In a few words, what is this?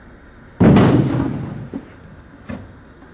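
door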